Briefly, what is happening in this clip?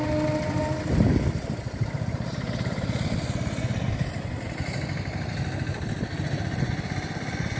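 Steady road traffic rumble.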